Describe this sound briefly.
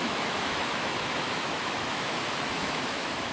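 Steady rushing hiss of flood water, with no engine note standing out.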